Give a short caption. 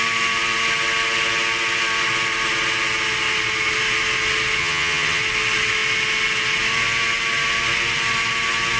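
Countertop blender motor running at full speed, blending a liquid protein shake.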